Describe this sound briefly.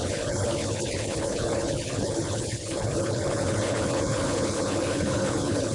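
Kitchen faucet running a steady stream into a stainless-steel sink, the water splashing over hands scrubbing and rinsing beef tripe, with a couple of light knocks in the sink.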